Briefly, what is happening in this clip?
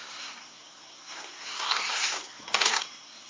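Dry linguine being handled and dropped into a pot of hot water on the stove: scattered clicks and knocks of the hard pasta and the pot, with a few longer rustling bursts of the packaging.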